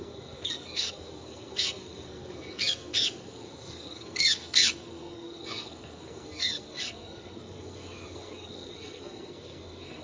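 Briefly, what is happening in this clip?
Birds calling.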